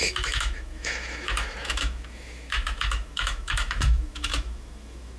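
Typing on a computer keyboard: several quick runs of key clicks with short pauses between them.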